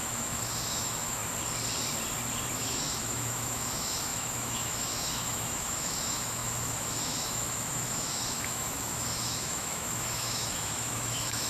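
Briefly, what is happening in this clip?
Insects chirping outdoors.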